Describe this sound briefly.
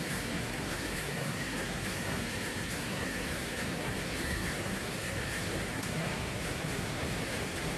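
Automated pad-printing machine running: a steady mechanical noise with many rapid fine clicks.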